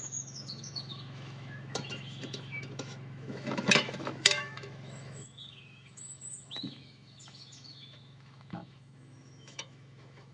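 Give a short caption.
Birds chirping over scattered knocks and clicks.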